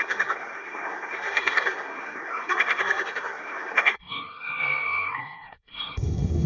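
A dense chorus of rapidly pulsing animal calls, like a frog chorus, for about four seconds, then it cuts off. A single long clear call follows, sagging slightly in pitch, then a short call. Near the end a loud low rumble begins.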